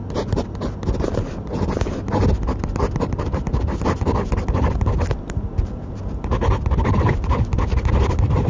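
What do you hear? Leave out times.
Fountain pen nib scratching and scraping across paper in a steady run of handwriting strokes, picked up by close microphones and heavily amplified, so every stroke comes through loud and rough.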